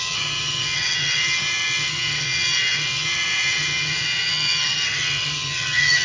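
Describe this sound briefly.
Electric hair clippers buzzing faintly and steadily while clipping a long-haired cat's coat.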